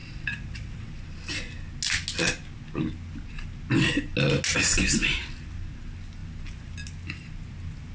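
A person burping, the loudest about three and a half seconds in and lasting over a second, with shorter mouth and eating noises before it while pulling meat from king crab legs.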